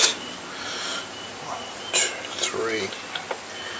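A man's voice muttering faintly under his breath, with a short hiss at the start and two small clicks past the middle.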